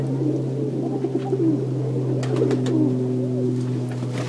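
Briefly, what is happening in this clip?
A flock of domestic pigeons, Macedonian dunek among them, cooing continuously in many overlapping low coos, with a few short sharp clicks.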